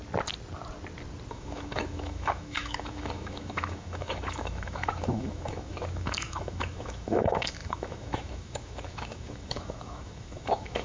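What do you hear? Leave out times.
Close-miked chewing of soft, sticky rice cakes: a steady run of irregular wet mouth clicks and smacks.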